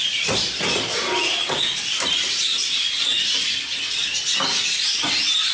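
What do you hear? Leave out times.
Many budgerigars chattering and chirping together in a continuous, dense chorus. Several sharp knocks are scattered through it.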